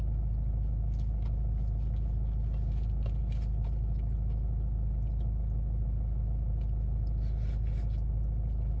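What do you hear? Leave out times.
Steady low hum of a car's engine idling, heard inside the cabin, with scattered short crunches and smacks of someone biting and chewing food close by.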